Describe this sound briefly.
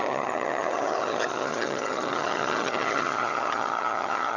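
Radio-controlled model tanks driving over dirt: small electric drive motors whining steadily with gearbox and track rattle.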